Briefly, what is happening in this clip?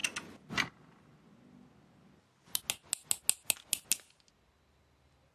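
Flush cutters snipping a small 3D-printed plastic part free: a quick run of about eight sharp snips. Before that come a few sharp clicks and knocks.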